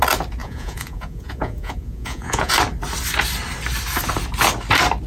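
Scissors snipping paper to cut a hole in a paper tag: a few short, sharp snips amid soft paper rustling, the loudest near the end.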